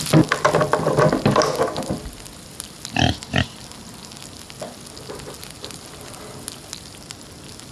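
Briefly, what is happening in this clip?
Electric sandwich toaster lid clacking shut.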